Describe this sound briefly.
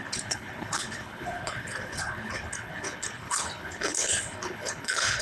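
Close-miked eating of crispy pata (deep-fried pork leg): chewing with wet mouth clicks, finger licking and scattered sharp crackles from the crisp skin, with a knife working on the meat on a wooden board. A steady faint high tone runs underneath.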